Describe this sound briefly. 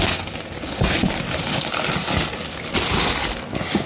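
Crinkling and tearing of wrapping as a new board game expansion box is unwrapped and opened.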